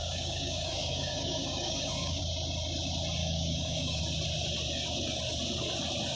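Tractor-driven grain thresher running steadily while sheaves are fed into it. It makes a continuous rushing whoosh over the low, even hum of the tractor engine.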